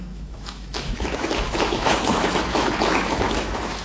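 Audience applauding, beginning about a second in and keeping up a steady clatter of many hands.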